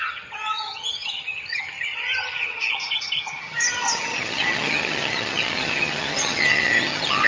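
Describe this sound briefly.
Wild birds singing and chirping, several voices with many short repeated chirps and whistles.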